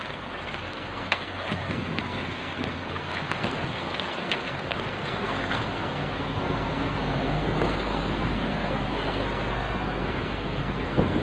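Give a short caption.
Street floodwater splashing and churning steadily as it is pushed through.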